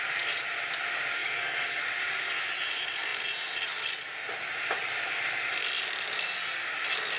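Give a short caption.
Angle grinder grinding steel at steady speed, throwing sparks, with a couple of sharp knocks along the way.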